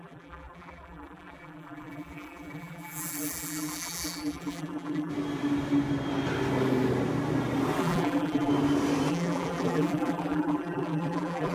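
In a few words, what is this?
freight train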